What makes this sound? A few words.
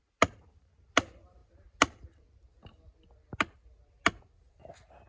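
chopping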